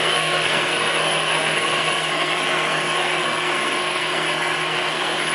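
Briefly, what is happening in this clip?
Milling machine running steadily.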